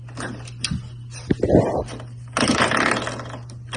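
Coil-spring doorstop being pawed and mouthed by a puppy: a few sharp clicks, then a louder buzzing rattle of the spring about two and a half seconds in.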